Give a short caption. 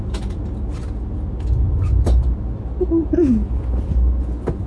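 Books and a plastic file being handled and stacked on a bed: scattered light knocks and rustles, over a steady low hum.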